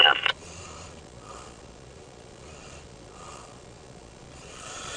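A short burst from a railroad scanner radio right at the start, ending in about half a second. After it comes a low, steady engine rumble from the heavy tow truck, with faint beeps about once a second.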